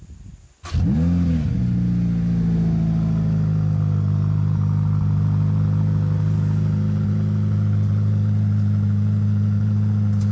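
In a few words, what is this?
car engine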